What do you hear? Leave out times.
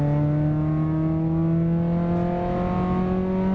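2007 Scion tC's 2.4-litre four-cylinder engine, with aftermarket intake, headers and exhaust, heard from inside the cabin on a drag-strip run.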